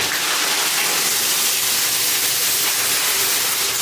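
Water running hard and steadily from a bathtub tap, filling the tub for an ice bath.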